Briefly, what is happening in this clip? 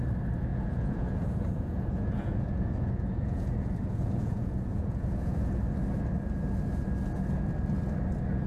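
Cabin noise of a Shinkansen bullet train running along the line: a steady low rumble with a faint steady whine.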